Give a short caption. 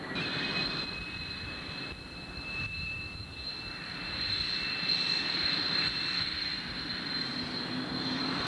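Jet aircraft engines whining: a high steady turbine whine over a rushing noise.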